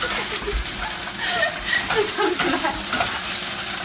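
Chopped onion, garlic and ginger frying in oil with tomato sauce in a black frying pan, sizzling steadily while a spatula stirs them, with scattered scrapes and clicks against the pan.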